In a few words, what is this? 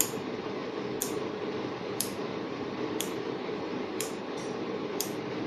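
relay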